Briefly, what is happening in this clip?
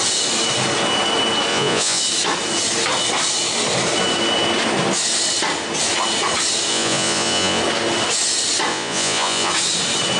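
Automatic juice cup filling and sealing machine (SP-1220A) running its cycle: steady mechanical clatter.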